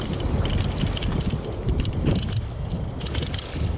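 Wind buffeting the microphone over sloshing surf water, with splashing as a hooked speckled trout thrashes at the surface and is scooped into a landing net.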